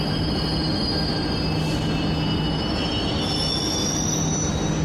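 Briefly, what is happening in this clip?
A Jakarta MRT metro train pulling into an underground station and braking to a stop, with several high squealing, whining tones that shift in pitch as it slows.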